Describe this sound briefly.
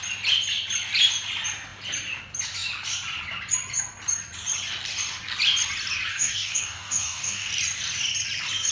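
Budgerigars chattering: a continuous run of short, high chirps and squawks.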